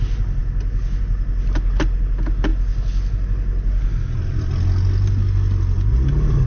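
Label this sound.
car engine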